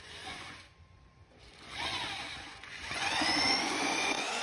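Electric drill turning a paddle mixer through drywall compound and water in a plastic bucket. It runs briefly, stops for under a second, then starts again and speeds up, with a rising whine about two and a half seconds in.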